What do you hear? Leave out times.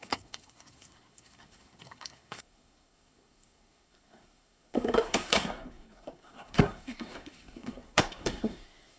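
Plastic clicks, knocks and rattles of a Samsung canister vacuum cleaner's housing being opened and taken apart by hand, parts set down on a wooden bench.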